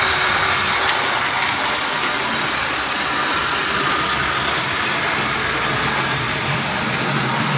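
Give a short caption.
Model train locomotives running on a DC layout: a steady mechanical hum of the small motors and the wheels rolling over the track.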